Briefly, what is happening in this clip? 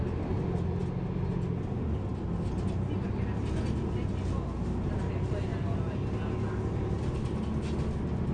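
A 2012 NABI 416.15 transit bus heard from its back seats while under way: the rear diesel engine drones steadily.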